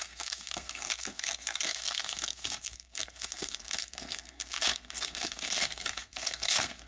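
The plastic wrapper of a Topps baseball card pack being torn open by hand, crinkling throughout, with two louder sharp rips about four and a half and six and a half seconds in.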